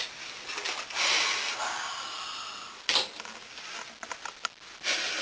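Electric hair clippers running steadily while shaving hair off a head, louder for a moment about a second in and again near the end, with one sharp click about three seconds in.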